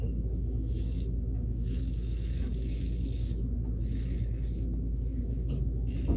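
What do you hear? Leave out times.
Gillette Black Beauty adjustable safety razor scraping through lathered stubble on the cheek: a series of short, faint rasps over a steady low hum.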